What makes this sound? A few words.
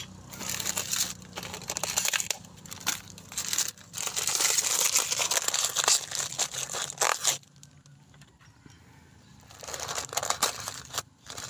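plastic wrapping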